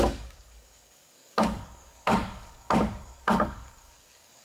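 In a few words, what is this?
wood striking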